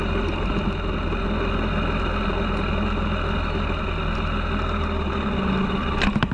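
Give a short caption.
Motorcycle engine running steadily while the bike is ridden, heard close from a handlebar-mounted camera.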